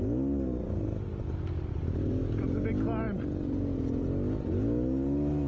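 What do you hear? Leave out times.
Off-road motorcycle engine revving up and dropping back again and again.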